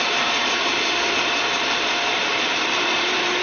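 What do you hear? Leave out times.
A compact Bosch table saw's blade and a Milwaukee hammer drill run together: the drill spins a hinoki blank while the blade shaves it down into a round dowel. A steady motor whine sits under the hiss and rasp of wood being cut.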